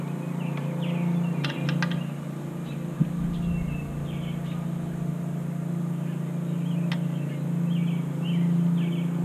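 Birds chirping over a steady low hum, with a few sharp clicks as the curved LED light bar and its metal roof brackets are handled.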